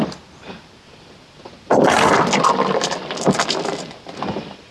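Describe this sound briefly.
Mahindra compact tractor's diesel engine running steadily as its front loader forks lift one end of a wooden dock, a little louder while lifting.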